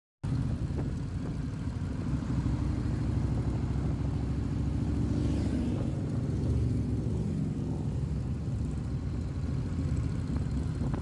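Harley-Davidson V-twin motorcycle engine running steadily while riding at street speed, heard from the rider's seat. It cuts in suddenly under half a second in, after a moment of silence.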